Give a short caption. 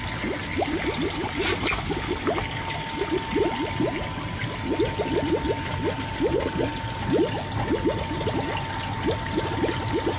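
Water pouring out of clear plastic pipes into plastic tubs, with constant gurgling and bubbling.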